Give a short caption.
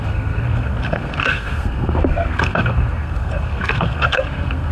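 Saltwater crocodile chomping down on a thick slab of pork ribs: sharp crunches and cracks as the jaws clamp and the bones break, coming singly and in quick clusters of two or three.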